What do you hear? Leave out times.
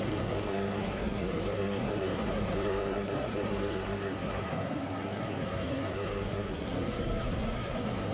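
Truck engine running to drive the hydraulic system of a Palfinger PK32080 articulating crane, with a steady hum and several held tones as the boom is retracted and raised.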